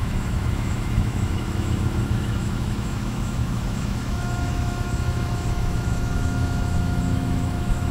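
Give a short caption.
Outdoor ambience: a steady high-pitched insect buzz over a low rumble, with no siren sounding.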